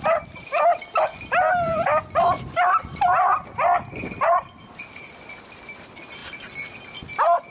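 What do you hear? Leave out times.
A pack of beagles baying and yelping in a nearly unbroken stream of overlapping calls as they trail a rabbit.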